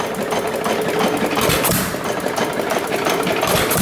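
A 1½ hp Gade air-cooled hit-and-miss engine running: a steady rapid clatter from its valve gear and flywheels, with a sharp firing bang about two seconds in and another near the end. Between the bangs it coasts without firing, the governor letting it fire only when speed drops.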